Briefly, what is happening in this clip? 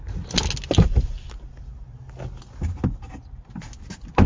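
A key, or a bunch of keys, jangling and clicking as it is handled, with many irregular knocks and rattles. There is no engine or starter running.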